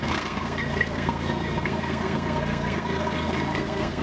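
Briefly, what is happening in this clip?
Chevy V6 engine of a boat's Mercury sterndrive idling steadily, with no revving.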